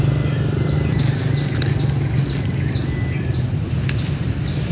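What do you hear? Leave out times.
Rural outdoor ambience.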